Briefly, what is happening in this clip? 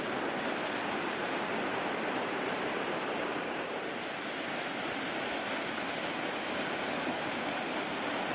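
River rapids pouring through a rocky gorge: a loud, steady rush of whitewater.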